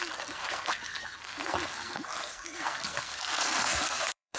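Children splashing and kicking in shallow water, with steady water sloshing and faint children's voices in the background. The sound cuts out briefly near the end.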